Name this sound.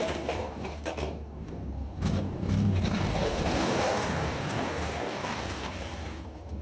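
dump truck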